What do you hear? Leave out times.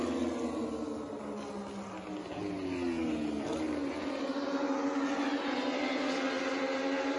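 Racing motorcycle engines at high revs going past on the circuit.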